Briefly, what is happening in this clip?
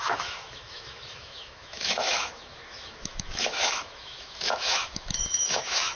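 Kitchen knife slicing bell peppers on a wooden cutting board.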